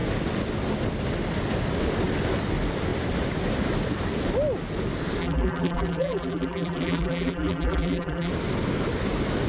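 Steady, loud rushing of muddy river water churning through a small rapid.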